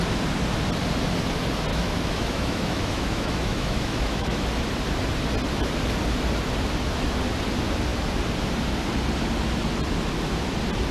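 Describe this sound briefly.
Steady rush of a gorge stream pouring over small waterfalls and cascades.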